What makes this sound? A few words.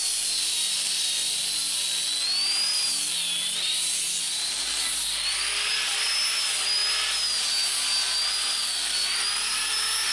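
angle grinder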